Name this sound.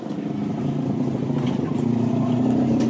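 engine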